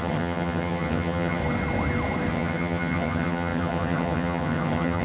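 Kvaerner Fjellstrand Flying Cat 40 catamaran ferry running its engines and stern waterjets hard, churning the water. A loud steady rush carries two constant high whines, with a wavering tone rising and falling over it.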